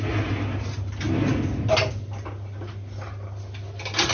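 Soft knocks, clicks and handling noises at a kitchen counter as bread dough is stretched and worked by hand, over a steady low hum; a few sharper clicks near the end.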